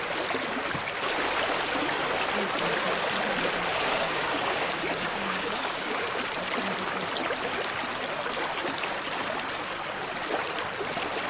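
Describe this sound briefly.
Steady rush of shallow river water around a car wading slowly across a rocky riverbed.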